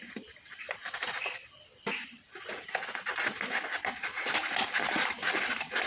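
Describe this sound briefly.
Thin aluminium drink can being cut by hand: a blade scratching and scraping through the metal wall.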